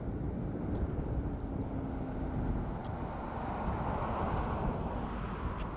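Wind buffeting the microphone over a low, steady engine rumble with a faint hum.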